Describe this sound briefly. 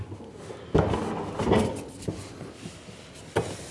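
Handling noise: scattered knocks, bumps and scrapes, as a compact fridge is moved by hand.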